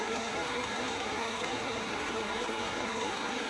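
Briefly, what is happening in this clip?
Putzmeister 58-metre concrete boom pump truck's diesel engine running steadily, with a constant hum over it, while the hydraulics slowly lower a boom section back into line.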